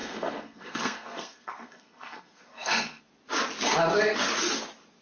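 A karateka's forceful breaths and voiced exhalations timed with the strikes and kick of a kata: a few short sharp bursts, then a longer voiced one about three and a half seconds in.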